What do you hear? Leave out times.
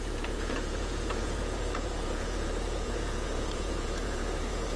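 Heat pump outdoor condenser running in cooling mode: a loud, steady low hum from the compressor and condenser fan.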